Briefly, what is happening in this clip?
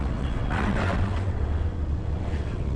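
Ferry's diesel engines droning steadily as a deep, even hum through the passenger cabin.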